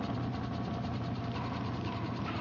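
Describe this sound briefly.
Steady, rapid mechanical clicking over a low hum, starting abruptly.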